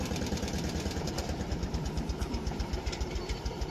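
Vintage tractor engine running at idle with a steady, rapid pulsing beat and sharp ticking on top.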